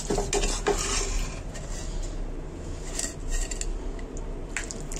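A perforated metal spatula scraping and clicking against a metal kadhai as cooked vegetables are scooped out. Several clicks come in the first second, then fainter scrapes and a few more clicks later on.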